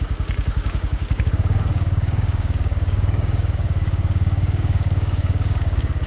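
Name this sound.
vehicle engine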